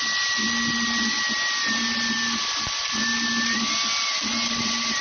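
A high-speed electric rotary tool, of the die-grinder kind, is running against a stainless-steel motorcycle center stand. Its high whine wavers up and down in pitch as it bites, over a steady hiss, and it winds down at the very end.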